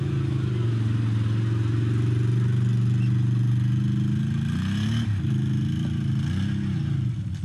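Can-Am ATV's V-twin engine running as it crawls through deep trail ruts. It holds a steady pitch at first, then from about four and a half seconds in rises and falls several times with the throttle.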